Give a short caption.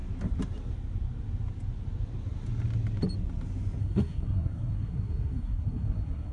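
Low rumble of a vehicle driving, heard from inside its cabin.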